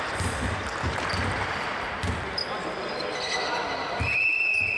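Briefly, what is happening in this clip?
Basketball bouncing on a wooden court, with footfalls and a few high, held squeaks, echoing in a large hall, with players' voices in the background.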